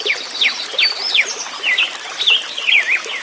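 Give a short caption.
Songbirds chirping: a dense run of quick rising and falling chirps.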